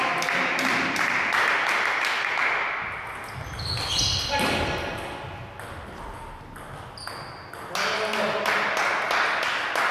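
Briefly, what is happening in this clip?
Celluloid-type table tennis ball clicking back and forth between rubber paddles and the table in quick rallies.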